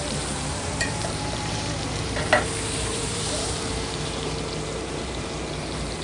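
Strip steak searing in butter in a cast-iron skillet, sizzling steadily. Two short clicks break through, a light one about a second in and a louder one about two and a half seconds in.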